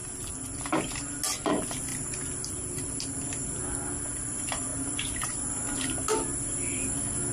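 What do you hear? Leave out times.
Metal spoon knocking and scraping against an aluminium cooking pot as tomato sauce is squeezed from a plastic pouch and stirred into the stew, about ten separate sharp clicks. A steady high insect trill, like crickets, runs underneath.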